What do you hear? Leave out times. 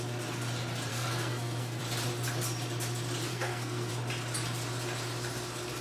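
LiftMaster garage door opener closing the overhead door.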